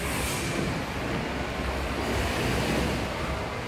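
Steady low rumble and hiss of wind on the microphone, with no distinct events.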